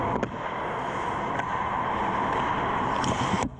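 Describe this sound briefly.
Ice hockey rink ambience heard from the goal net.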